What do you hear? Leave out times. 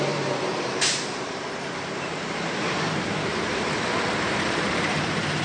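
A large engine running steadily, its low hum shifting up and down in pitch, under a constant roar.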